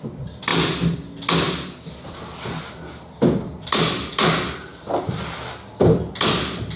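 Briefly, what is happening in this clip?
Corded electric staple gun firing staples through PVC ceiling cladding into timber battens: about a dozen sharp shots at uneven intervals, a few in quick pairs.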